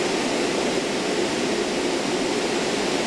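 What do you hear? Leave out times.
Sundae stuffing machine running with a steady mechanical rushing noise while casings are filled with glass-noodle and rice filling.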